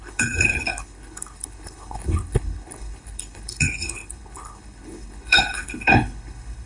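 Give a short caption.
Metal fork clinking and scraping against a glazed ceramic plate as food is scooped from it.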